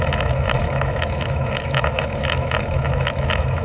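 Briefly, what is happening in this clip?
Steady wind rumble and road noise on an action camera's microphone while riding a road bike.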